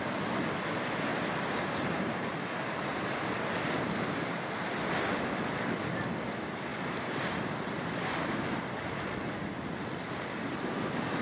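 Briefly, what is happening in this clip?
Steady wind buffeting the microphone over the rush and lapping of choppy river water.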